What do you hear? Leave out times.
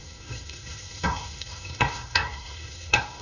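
Wooden spoon stirring rice and tomato paste in a nonstick frying pan, repeatedly knocking and scraping the pan so it rings briefly, over a steady sizzle of frying.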